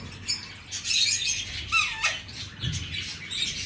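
Pet parrots chirping and chattering in short high calls, with one call falling in pitch about two seconds in.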